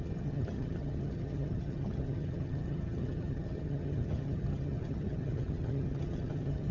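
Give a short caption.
Steady low rumble inside the cabin of an Airbus A330-300 airliner, from its jet engines and the moving airframe.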